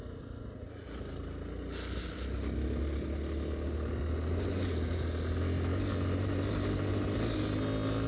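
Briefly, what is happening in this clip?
Yamaha Ténéré 250's single-cylinder engine running as the motorcycle rides along a dirt road.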